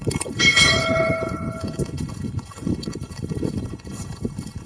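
A metal object struck once about half a second in, ringing with several clear tones that fade over about a second and a half, over a steady rough low rumble.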